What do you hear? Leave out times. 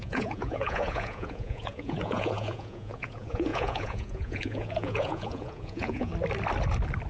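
Kayak paddle strokes in calm lake water.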